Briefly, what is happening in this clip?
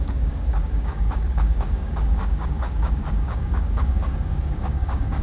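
Paintbrush working quickly against a canvas.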